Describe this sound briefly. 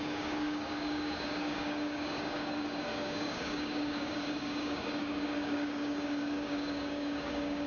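Boeing 777-200's twin Pratt & Whitney PW4000 turbofans running on the landing roll-out: a steady jet-engine rumble with one held whine as the airliner rolls down the runway.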